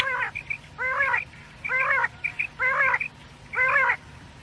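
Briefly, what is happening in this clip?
Recorded quail (batair) calls, the kind played as a lure in quail hunting.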